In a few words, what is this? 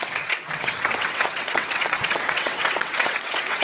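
applause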